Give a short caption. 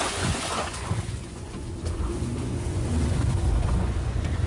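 A VW Tiguan 2.0 diesel's wheels splash through muddy puddles, with wind buffeting the microphone.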